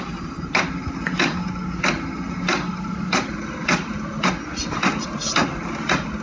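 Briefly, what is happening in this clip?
Inkjet printer printing slowly.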